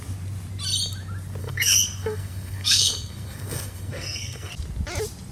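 Newborn kittens mewing: short, high-pitched squeaky cries about once a second, then longer, lower mews that bend in pitch near the end.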